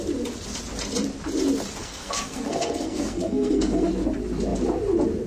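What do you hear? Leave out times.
Domestic pigeons cooing.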